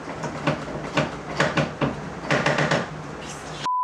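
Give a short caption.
Objects and cables knocking and clattering as they are handled on a cluttered shelf, in a run of sharp knocks.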